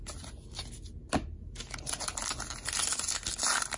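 Baseball cards being handled, with a few light clicks. About halfway in, a card-pack wrapper starts crinkling and tearing, loudly and densely.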